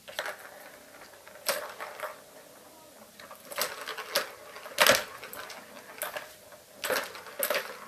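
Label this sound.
cat toy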